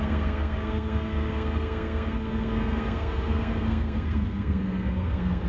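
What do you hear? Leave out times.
First-generation Mazda MX-5 race car's four-cylinder engine running hard on track, with road and wind noise. The engine note climbs slowly over a long stretch.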